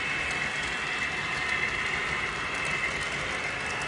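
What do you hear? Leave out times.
Several model train locomotives running on a layout: a steady whir of their small electric motors with a high whine, and the rolling of their cars along the track.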